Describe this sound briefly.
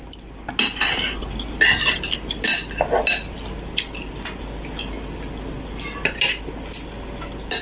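Metal spoons, forks and a serving ladle clinking and scraping against ceramic plates and a cooking pot, in scattered clinks that come in loose clusters.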